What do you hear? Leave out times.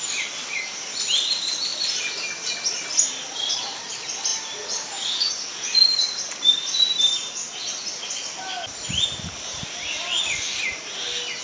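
A chorus of small birds chirping and calling, many short high chirps overlapping.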